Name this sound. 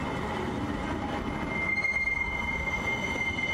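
tram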